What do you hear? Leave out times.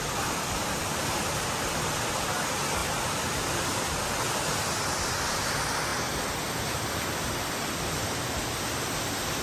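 Steady rush of a tall waterfall cascading down a rock cliff, heard close to the falling water.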